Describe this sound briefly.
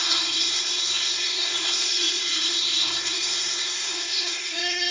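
Small electric power tool, such as a rotary tool or drill, running steadily as it works Tulsi wood for bead-making: a constant motor whine whose pitch wavers slightly now and then.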